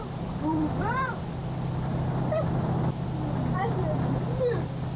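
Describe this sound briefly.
Motorhome engine droning steadily in the cab while driving, with a series of short, high-pitched calls that rise and fall in pitch scattered through.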